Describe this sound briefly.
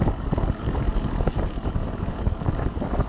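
Yamaha RX135's single-cylinder two-stroke engine running as the motorcycle rides over rough dirt ground, with scattered knocks and rattles from the bumps.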